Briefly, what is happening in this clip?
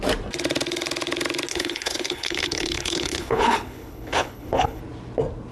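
A chef's knife chopping garlic on a wooden cutting board.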